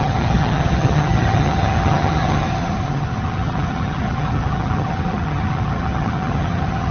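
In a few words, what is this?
diesel train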